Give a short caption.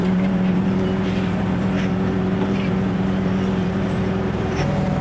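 Fishing trawler's engine and hydraulic deck machinery running with a steady drone while the trawl gear is hauled aboard, with scattered clanks.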